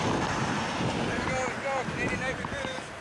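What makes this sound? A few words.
truck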